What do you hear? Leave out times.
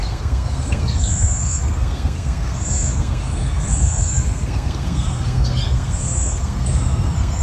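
Outdoor ambience.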